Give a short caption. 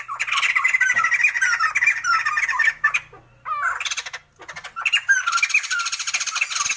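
Sumatran laughingthrush calling loudly.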